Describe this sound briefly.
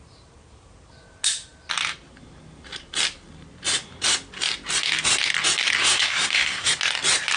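Steel parts of an antique Bulldog revolver handled on a wooden bench.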